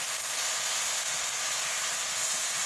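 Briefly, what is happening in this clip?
Pieces of marinated pork sizzling as they pan-fry in hot oil in a nonstick wok.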